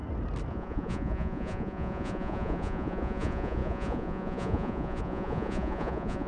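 Loud wind and road rumble from a vehicle on the move, with a faint tick recurring about every half second.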